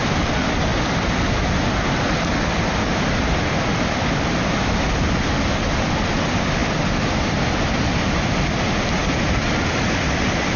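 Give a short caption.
Mountain stream rushing over rocks and small cascades, a steady, unbroken rush of water.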